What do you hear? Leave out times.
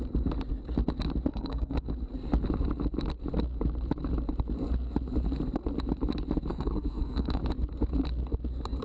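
Mountain bike rolling down a rough forest singletrack: a steady low rumble with frequent sharp knocks and rattles as the wheels hit roots and rocks.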